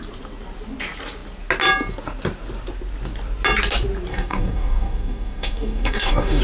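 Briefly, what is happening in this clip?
Eating rice by hand from a ceramic plate: soft sounds of fingers mixing food against the plate, with chewing, and a handful of sharp clinks on the plate that ring briefly.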